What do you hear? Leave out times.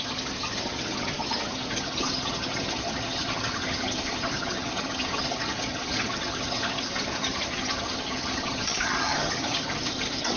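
Egg masala curry in a kadai simmering on a lit gas burner, with a steady bubbling hiss.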